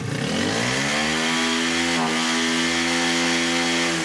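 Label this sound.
motorcycle engine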